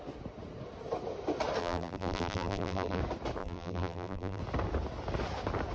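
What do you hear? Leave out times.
Mumbai suburban local train running, heard from its open doorway: steady wheel rumble with scattered clicks over the rail joints and a faint whine rising in pitch.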